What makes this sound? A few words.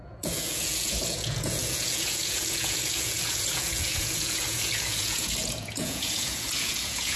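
faucet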